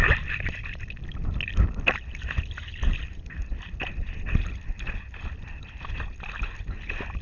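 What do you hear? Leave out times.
Water heard through a submerged camera while snorkeling.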